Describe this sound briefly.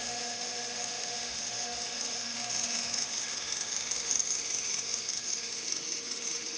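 Power steering pump of a 2007 Honda Odyssey with the J35A7 V6 whining and squealing steadily over the engine idle on a cold start.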